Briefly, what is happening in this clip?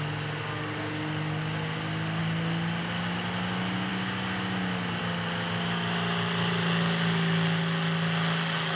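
Turbocharged diesel pulling tractor engines running hard.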